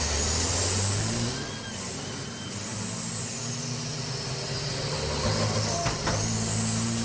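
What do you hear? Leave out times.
Racing truck's engine heard from inside the cab under hard load. The engine note steps up and down through the gears.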